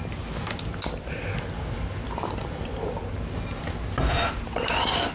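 Drinking from a large plastic water jug: a few small clicks from the jug and its lid, then swallowing and sloshing of water, loudest about four seconds in.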